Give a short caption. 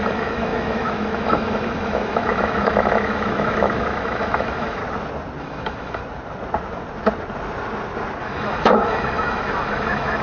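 Wind rushing over the microphone, with surrounding car traffic, while riding among cars. It eases to quieter idling traffic as the ride slows in a queue.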